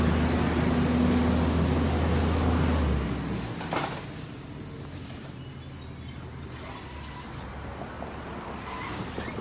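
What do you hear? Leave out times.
LNG-fuelled Labrie Automizer side-loading garbage truck working.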